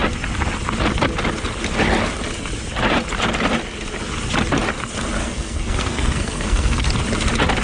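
Mountain bike tyres rolling and crunching over a dry, stony dirt trail, with a dense patter of small clicks and knocks as the bike rattles over stones and bumps.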